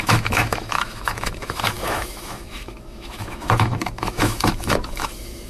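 Plastic housing of a plug-in remote-controlled mains socket clicking and knocking as it is pushed and seated into a multi-gang extension lead, a run of sharp clicks with a louder cluster of four knocks about three and a half to four and a half seconds in.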